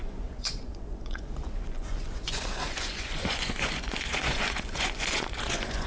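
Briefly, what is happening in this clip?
A person chewing and biting into an air-fried chicken drumstick, with crunches and many sharp clicks from the mouth and from meat pulled apart by hand.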